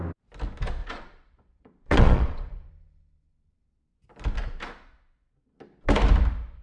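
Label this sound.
thump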